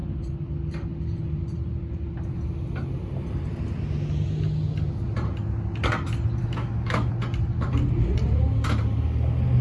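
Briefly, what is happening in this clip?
Engine of a barge-mounted crane running steadily.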